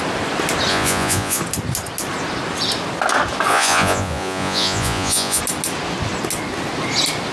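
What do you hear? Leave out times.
Sharp bonsai scissors snipping twigs and leaves from an elm bonsai: a run of quick, crisp clicks.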